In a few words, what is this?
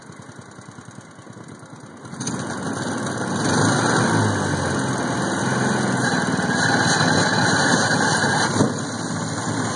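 boat engine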